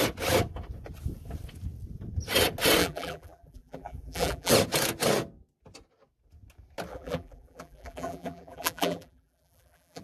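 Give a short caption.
A socket ratchet worked in quick back-and-forth strokes, loosening the 11 mm clamps on an intercooler pipe.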